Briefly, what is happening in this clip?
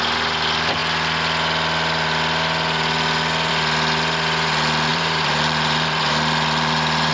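Dynahoe 200-4 backhoe-loader's Detroit Diesel 4-71 two-stroke diesel running steadily under load while its front bucket pushes dirt.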